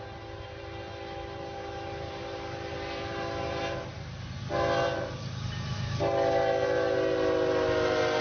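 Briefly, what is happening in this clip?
Diesel freight locomotive's multi-chime air horn sounding three blasts, a long one, a short one and a long, loud one, as the lead units approach and pass. After the horn stops, the locomotives and a long string of intermodal container and trailer cars rumble and clatter by on the rails.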